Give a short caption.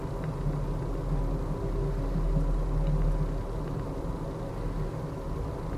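Steady low rumble of a passenger train rolling slowly, heard from inside the car.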